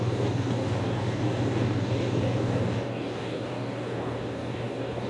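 Steady low hum over an even hiss, dropping a little in level about three seconds in.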